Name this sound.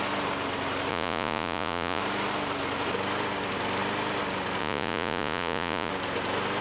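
lawn mower engine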